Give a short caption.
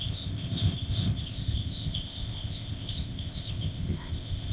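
Birds calling.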